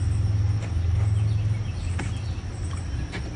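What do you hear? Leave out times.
A steady low hum, with a few faint taps and rustles as a rack of ribs is handled on butcher paper.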